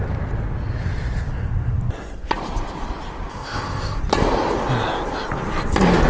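Tennis ball being struck and bouncing on an indoor court: three sharp pops, roughly a second and a half apart, each ringing briefly in the hall.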